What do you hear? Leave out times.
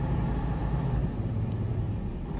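Semi truck's diesel engine running under light load, heard inside the cab as the truck drives slowly.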